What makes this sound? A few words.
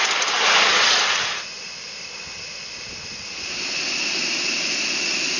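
steam locomotive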